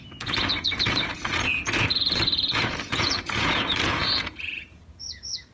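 Wooden alphabet blocks spun by hand on their rods, clattering in rapid knocks for about four and a half seconds, then stopping. Under them is birdsong, with a high trill in the middle and a few short chirps near the end.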